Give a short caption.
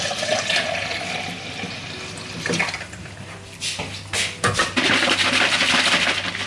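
Protein shake being mixed in a plastic shaker cup.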